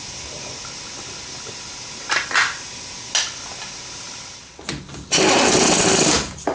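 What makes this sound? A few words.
impact wrench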